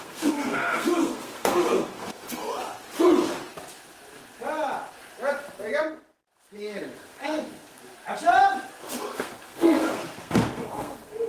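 People's voices mixed with several sharp thumps and slams from staged fight action, bodies hitting each other and the floor. The sound cuts to silence briefly just past the middle.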